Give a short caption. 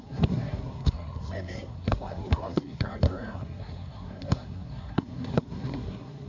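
Fireworks display heard at close range: aerial shells launching and bursting in a rapid, irregular series of sharp bangs.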